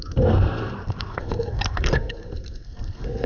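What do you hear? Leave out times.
Underwater noise picked up by a camera in the sea: water gurgling and sloshing against the housing, with many irregular sharp clicks and low muffled thumps.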